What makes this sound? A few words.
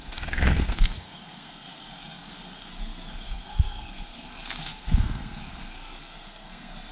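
bird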